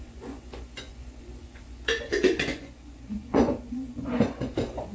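A metal spoon clinks and scrapes against a jar and a ceramic plate as a white spread is spooned out, with a run of sharp clatters and knocks, the loudest about three and a half seconds in.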